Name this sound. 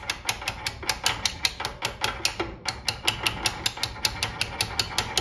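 hammer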